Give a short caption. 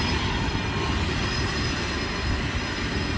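CSX freight train rolling by on a curve: a steady rumble of the cars.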